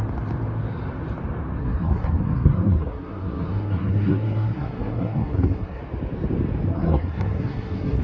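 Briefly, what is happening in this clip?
Wind buffeting the phone microphone outdoors as an uneven low rumble.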